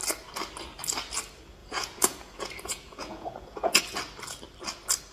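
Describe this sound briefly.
A person chewing a mouthful of rice with waterleaf soup and meat close to the microphone, with many sharp, irregular wet mouth clicks and smacks.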